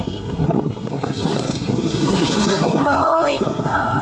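Street traffic with the engines of motorcycles and motorcycle tricycles running, and people's voices near the end.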